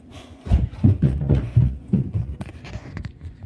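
Rustling and soft bumps of close handling and scuffling, with a few light clicks near the end.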